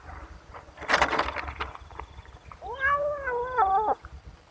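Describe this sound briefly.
Hungry stray kittens meowing while waiting to be fed.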